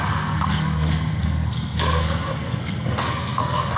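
A frontenis rally: a few sharp smacks of the ball off rackets and the frontón wall, echoing in the court, the loudest near the end, over a steady low hum.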